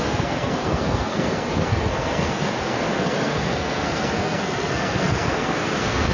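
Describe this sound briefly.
Rough sea surf breaking and washing up a sandy beach in a steady wash of noise, with wind buffeting the microphone in gusts.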